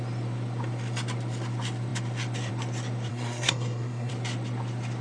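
Kitchen knife paring the skin off a kohlrabi held in the hand: a run of short, irregular scraping strokes. A steady low hum sits underneath.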